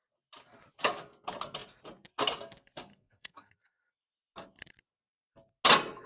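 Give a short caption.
Irregular metallic clicks, clinks and clunks from hands working loose parts around the Kawasaki V-twin engine's carburetor and shroud.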